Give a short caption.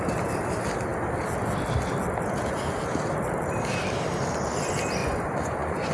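Woodland birds calling.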